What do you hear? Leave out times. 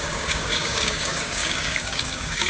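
Coconut milk poured in a stream into a pan of snake gourd frying in oil, splashing over a steady sizzle.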